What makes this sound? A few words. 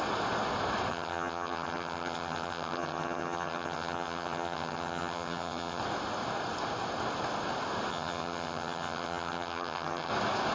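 rain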